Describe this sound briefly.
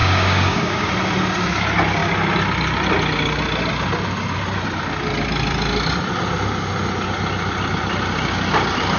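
Diesel engine of a pick-and-carry mobile crane running steadily as the crane hauls on a wrecked truck, with a few sharp knocks now and then.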